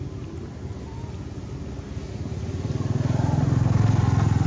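An engine running with an even, pulsing low hum, growing louder about three seconds in and staying loud.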